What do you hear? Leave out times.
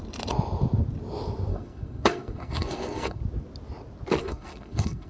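Gritty scraping and a few sharp clicks as a gloved hand pulls mud and rusty debris off a magnet-fishing magnet.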